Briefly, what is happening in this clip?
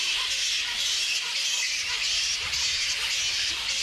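A roosting colony of flying foxes (large fruit bats) chattering and squealing, a dense, steady, high din of many voices.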